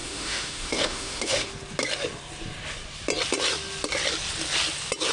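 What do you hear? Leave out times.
A spatula stirring chicken keema frying in oil in a metal karai.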